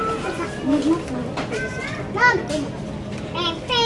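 Indistinct voices with children's voices among them, including brief high-pitched child calls about halfway through and near the end.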